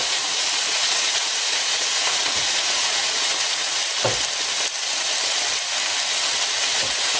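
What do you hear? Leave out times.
Pork and king oyster mushroom sizzling steadily on a hot, round Korean barbecue grill plate, a constant high hiss. A few faint knocks are heard here and there.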